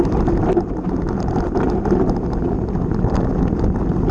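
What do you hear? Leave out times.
Mountain bike running fast downhill over a rocky gravel trail: a steady rumble of knobby tyres over loose stones, full of constant rattling and clicking from the bike, with wind buffeting the camera microphone.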